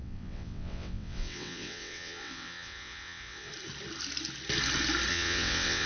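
Water running from a wall-mounted tap into a bathroom basin: a soft hiss at first that suddenly becomes much louder and fuller about two-thirds of the way through, then cuts off abruptly at the end.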